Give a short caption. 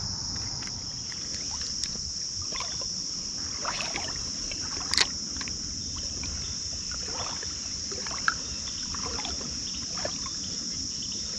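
Steady high-pitched insect chorus of crickets over the low wash of creek water.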